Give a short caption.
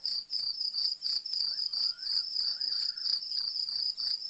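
Dense, steady chorus of crickets chirping in a fast, even pulse.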